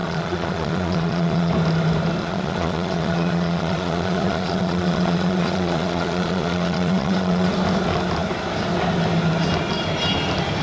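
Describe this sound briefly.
Electric scooter riding along a street.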